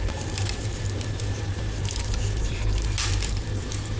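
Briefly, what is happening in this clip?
Soft, scattered clicks and patters as pinches of chopped coriander and dried chilli flakes are rubbed between the fingers and dropped onto samosas and chaat, over a steady low hum.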